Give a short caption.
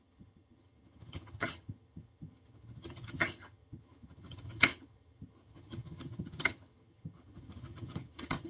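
Kitchen knife slicing a large zucchini into thick rounds on a wooden cutting board.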